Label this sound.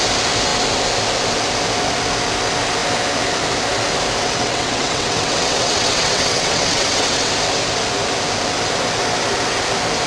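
spray gun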